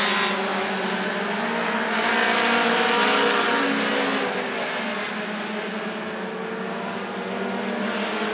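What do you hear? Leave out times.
A field of short-track stock cars running laps on a small paved oval.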